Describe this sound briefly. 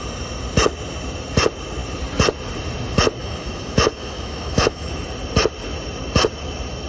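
Hand-held plastic extrusion welder running as it lays a weld bead along the joint of a 3D-printed plastic part.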